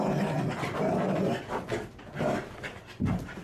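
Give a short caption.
Lhasa-Poo dog panting and scrambling about on a bed's comforter, rustling and scuffing the bedding.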